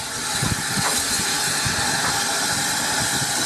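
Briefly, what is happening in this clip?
SE&CR C class steam locomotive No. 592 hissing steam at a standstill.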